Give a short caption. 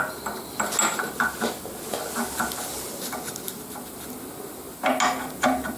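Light metallic clicks and clinks as a steel bevel gear and its shaft are fitted into the cast-iron frame of an enclosed two-speed breast drill, coming in two bursts.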